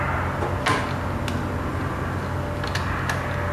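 A few small metallic clicks as a battery cable clamp and its terminal bolt are handled and fitted onto a garden tractor battery post by hand. The sharpest click comes about a second in, with fainter ones later.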